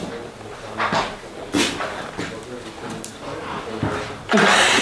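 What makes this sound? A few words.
yell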